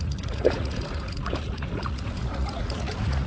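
Wind rumbling on the microphone over moving river water, with a few faint scattered ticks and knocks.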